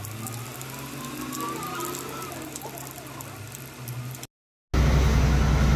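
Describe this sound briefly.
Heavy truck's diesel engine, its pitch rising as it pulls away, over a hiss of rain.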